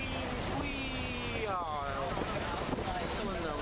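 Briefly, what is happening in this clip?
School bus cabin on the move: loud, steady engine and road noise with wind rushing through the open windows.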